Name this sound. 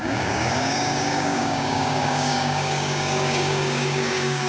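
jet boat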